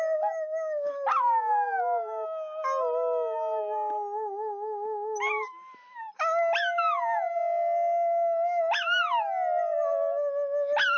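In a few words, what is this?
dog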